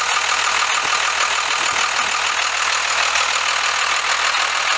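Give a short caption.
1994 Blue Bird TC2000 school bus's diesel engine idling steadily, heard close up at the open engine compartment.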